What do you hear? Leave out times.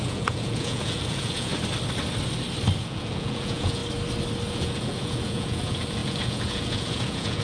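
AVW automatic car wash tunnel heard from inside the car: cloth brushes rubbing and slapping over the wet windshield and body over the steady rumble of the wash machinery.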